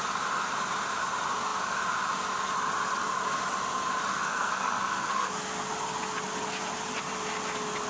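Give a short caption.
Steady whir of a wood lathe spinning a segmented pen blank between centres, with a dust-extraction vacuum running. Abrasive paper sands the spinning blank.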